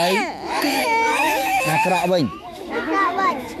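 Excited voices of women and children shouting and squealing over one another, some rising high in pitch.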